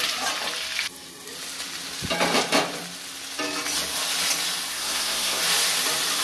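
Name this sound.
frying food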